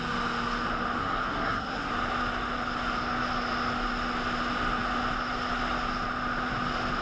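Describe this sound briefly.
Jet ski engine running steadily at cruising speed, heard from on board over a constant rush of wind and water.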